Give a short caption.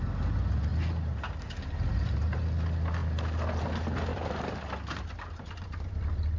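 Ford F-150 pickup engine running steadily.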